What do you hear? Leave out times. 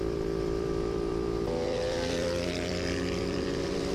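Motorcycle engine running under way, heard from the rider's position.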